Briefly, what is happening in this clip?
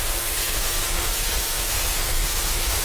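Loud, steady static-like hiss with a low rumble underneath, unchanging throughout; no separate sounds stand out from it.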